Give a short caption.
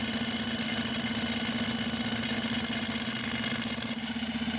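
Hand-held pneumatic rock drill, fed by hose from a tractor-driven compressor, hammering a hole into quarry rock with a loud, steady, hissing clatter over a constant hum.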